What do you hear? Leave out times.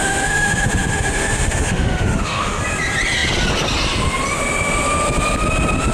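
Electric go-kart motor whining under the driver, its pitch rising and falling with speed and dipping several times as the kart slows, over steady tyre and track noise.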